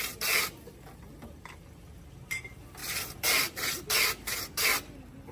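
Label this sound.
ice shaver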